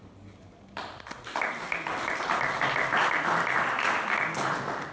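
Audience applauding, starting about a second in, with a few loud claps from someone close by standing out, and dying down near the end.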